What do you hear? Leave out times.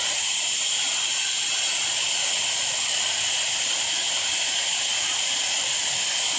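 A steady machine hiss.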